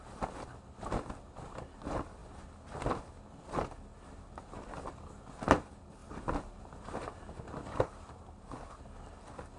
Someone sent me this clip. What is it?
Sound effects > Objects / House appliances
CLOTHFlp-Blue Snowball Microphone, CU Flag, Large, Flapping Nicholas Judy TDC
A large flag flapping.
foley, flap